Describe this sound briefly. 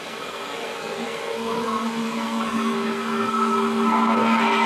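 Seibu 2000 series electric commuter train running between stations: a steady whine of the motors and gears with several tones that drift slightly in pitch as the speed changes, over a running rumble.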